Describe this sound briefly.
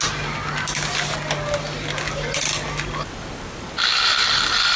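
A few light clicks of a tool being handled.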